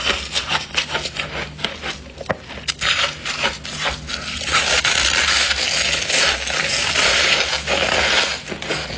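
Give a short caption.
Thick, fluffy freezer frost (grown with a humidifier) being crunched and scraped: a dense run of crackles.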